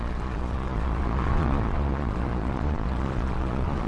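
Falcon 9 first stage's nine Merlin engines running during ascent: a steady, deep rumble, with stage one propulsion nominal.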